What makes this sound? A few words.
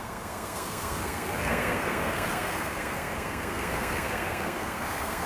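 wind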